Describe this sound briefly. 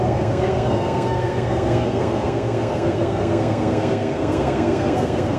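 SMRT C151 metro train heard from inside the carriage while running.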